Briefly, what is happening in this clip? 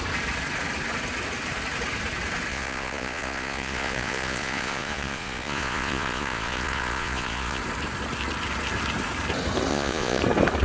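A vehicle running along a road with wind noise on the microphone.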